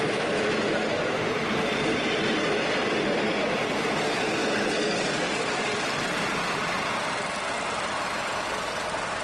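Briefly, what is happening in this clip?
A departing diesel-hauled passenger train.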